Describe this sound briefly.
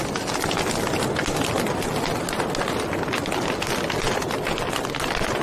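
Burning wood logs crackling in a fireplace.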